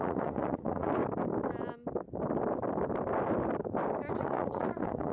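Strong wind buffeting the camera microphone: a loud, continuous rushing noise with no let-up, broken only by a couple of brief snatches of a woman's voice.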